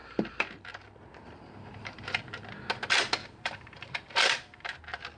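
Hard plastic clicks and clacks from a Nerf Vortex Proton disc blaster being worked by hand, loading discs from its 3D-printed hopper; two louder clacks come a little past halfway.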